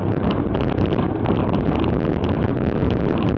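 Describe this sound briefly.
Steady wind rush buffeting an action camera's microphone on a road bike ridden at race speed, with faint scattered clicks.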